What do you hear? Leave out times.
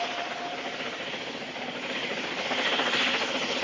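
Narrow-gauge steam locomotive's whistle.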